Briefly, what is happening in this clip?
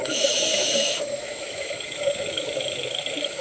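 Scuba diver breathing through a regulator.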